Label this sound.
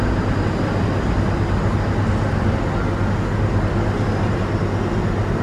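vehicle horn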